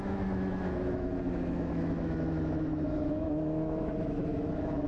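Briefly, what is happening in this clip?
Sport motorcycle engine heard from the rider's seat.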